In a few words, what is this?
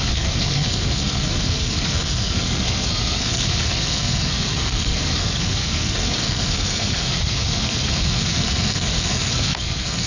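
thunderstorm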